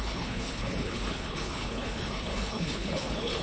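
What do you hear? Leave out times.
Crowd murmur of several people talking at once over a steady low rumble.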